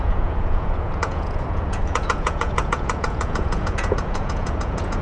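Street ambience with a steady low rumble of traffic. About two seconds in, a run of rapid, evenly spaced ticks starts, about seven a second, and stops after about three seconds.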